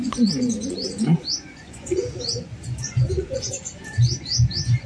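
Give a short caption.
Small birds chirping: short rising chirps, repeated many times.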